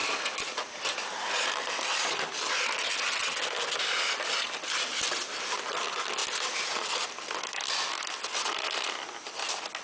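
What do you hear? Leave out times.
Foam airframe rubbing, creaking and crinkling under the hands as a Hitec HS-55 micro servo is worked into a snug slot in the foam tail, with scattered small clicks.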